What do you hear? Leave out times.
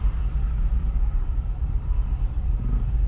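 Steady low road rumble of a car driving along a highway, heard from inside the car's cabin: tyre and engine noise.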